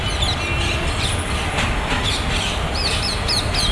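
Small birds chirping, with a quick run of about six short rising-and-falling notes near the end, over a low steady rumble.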